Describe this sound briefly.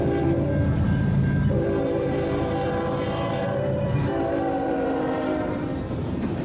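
CN 3803 freight locomotive's air horn blaring in a series of long and short blasts, a chord of several notes, as the train runs through a level crossing. The low rumble of the locomotive and the rolling train runs underneath.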